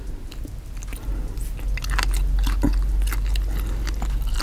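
Close-up chewing and biting of grilled squid: many short mouth clicks, thickest in the second half, over a steady low hum.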